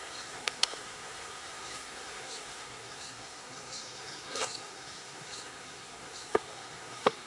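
A large chef's knife chopping spring onion bulbs on a wooden cutting board, giving two sharp knocks near the end. Two lighter clicks come about half a second in, over a quiet forest background with faint birdsong.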